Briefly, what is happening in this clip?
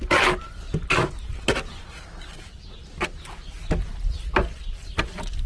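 A metal ladle knocking and scraping against a large metal cooking pot as a big batch of macaroni is stirred and scooped, in a series of sharp clanks.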